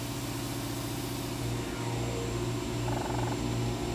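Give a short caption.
Motor-driven machine running at a steady speed: a loud, even hum with a strong low buzz and several steady tones above it.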